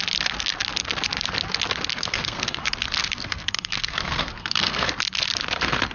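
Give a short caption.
A plastic snack bag crinkling and rustling in a hand close to the microphone.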